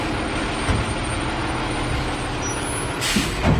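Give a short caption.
Autocar Xpeditor side-loader garbage truck's diesel engine running steadily while its automated arm lifts and tips a cart into the hopper, with several sharp bangs and hisses along the way.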